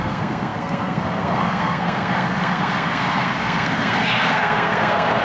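A steady engine drone that swells slightly in the second half, with brief voices over it just after the start and again near the end.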